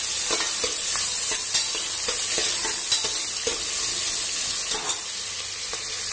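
Sliced onions and green chillies sizzling in hot oil in an aluminium pressure cooker. They are being stirred with a steel ladle that scrapes and clicks against the pot every half second or so over a steady frying hiss.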